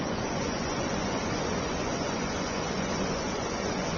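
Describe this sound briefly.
Steady rushing of a waterfall heard from across the valley, an even noise with no breaks, with a thin steady high insect drone over it.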